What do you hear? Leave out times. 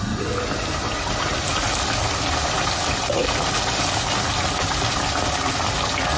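Chicken korma bubbling and sizzling with small crackling pops in a non-stick pot, at the bhuna stage where the yogurt-and-onion masala is fried down with the chicken.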